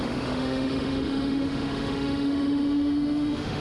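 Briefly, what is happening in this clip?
Racing kart engine at high revs on track.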